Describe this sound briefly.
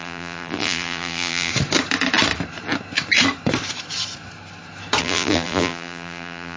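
Metal kitchenware clinking and clattering against a stainless steel cooking pot in a few short bursts.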